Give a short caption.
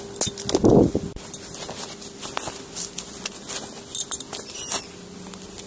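Small clicks and knocks of hands handling tools and fittings.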